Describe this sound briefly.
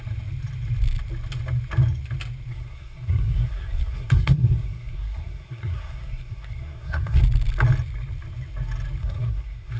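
Smaragd sailboat under way: water rushing along the hull and a steady, gusting low rumble of wind on the microphone, with scattered knocks and clicks from crew and gear on deck.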